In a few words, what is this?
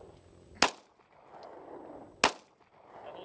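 pistol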